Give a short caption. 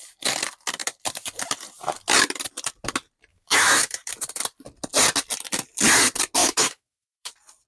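A small cardboard shipping box being packed by hand.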